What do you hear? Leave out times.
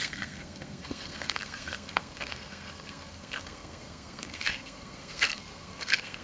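Metal spoon scraping passion fruit pulp and seeds out of the halved shells into an enamel saucepan: irregular sharp clicks and soft wet squelches.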